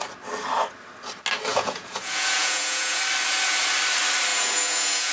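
A few scratchy pencil strokes on a pine block. Then, about one and a half seconds in, a benchtop table saw starts running steadily, an even, loud whirring hiss with a faint whine.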